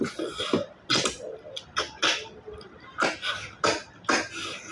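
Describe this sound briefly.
Sharp sucking slurps, one after another, as a person sucks freshwater snails in coconut-milk sauce out of their shells.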